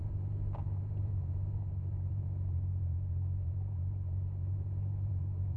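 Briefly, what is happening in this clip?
Turbocharged VW VR6 engine idling, heard from inside the car's cabin.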